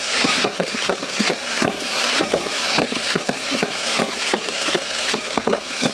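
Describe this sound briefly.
A 1,000-gram consumer fireworks cake, Pyro Demon's Cataclysm (48 shots), firing in rapid succession.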